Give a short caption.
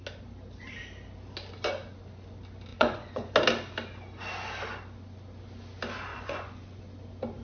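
Handling of kitchenware: a spatula scraping and tapping against small ceramic ramekins and a plastic blender jar, with scattered clinks and knocks as dishes are picked up and set down.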